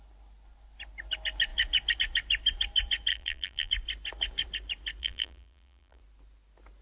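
A rapid run of high chirps, about seven a second, starting about a second in and stopping suddenly after about four and a half seconds.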